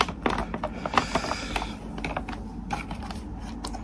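Irregular small clicks and taps from the metal and plastic parts and wiring of a model car kit being handled while cables are pushed under a clip.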